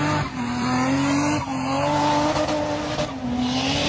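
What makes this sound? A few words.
car engine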